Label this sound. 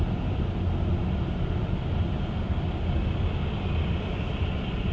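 car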